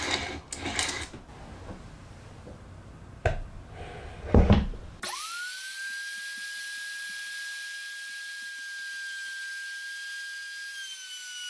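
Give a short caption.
Knocks and clicks of the wooden jig and small metal parts being handled.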